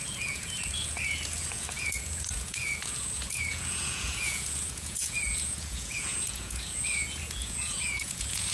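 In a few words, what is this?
animal chirp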